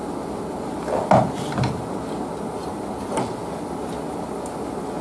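Small parts or hand tools being handled on a workbench during a repair: one sharp click about a second in, a softer click just after, and a faint tick later, over a low steady background.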